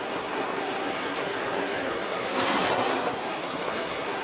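Shallow river flowing steadily over stones, with a brief louder rustle a little past halfway and a few faint high bird chirps.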